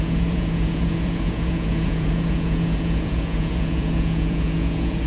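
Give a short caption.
Steady low mechanical hum of a running motor at a constant pitch, with a few brief clicks.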